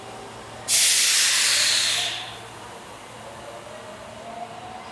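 Osaka Metro 22 series subway train: a sudden loud burst of compressed air hissing about a second in, lasting a little over a second before dying away, then a faint rising whine as the train begins to move.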